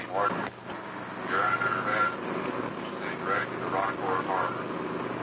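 An unintelligible voice calling out over the steady drone of a boat engine, from an old film soundtrack. The sound cuts off abruptly near the end.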